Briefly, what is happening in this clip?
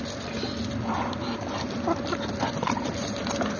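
Hens and Muscovy ducks pecking at food in a plastic takeaway container: irregular small taps and clicks of beaks on the plastic.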